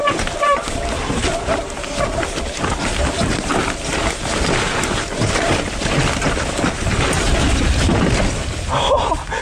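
A mountain bike ridden fast down a rough dirt trail: tyre noise on the dirt with frequent knocks and rattles from the bike as it goes over roots and rocks.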